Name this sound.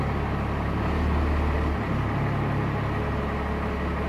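truck engine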